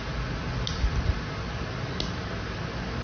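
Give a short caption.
Kitchen scissors snipping boiled quail eggs in half.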